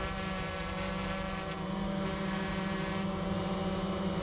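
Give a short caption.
Small multirotor drone's motors and propellers running steadily as it hovers and drifts, heard close up through its own on-board camera microphone, a multi-tone whine whose pitch shifts slightly a few times.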